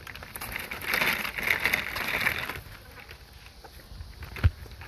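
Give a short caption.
Plastic wheels of a baby walker rolling and rattling over brick paving, in uneven stretches.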